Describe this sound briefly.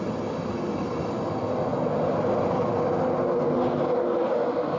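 InterCity 225 train departing: Mark 4 coaches rolling past on the rails, pushed by a Class 91 electric locomotive at the rear.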